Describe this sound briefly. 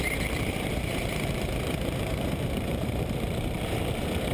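Racing kart's engine running hard through a lap, heard from the onboard camera as a loud, steady drone with no pauses.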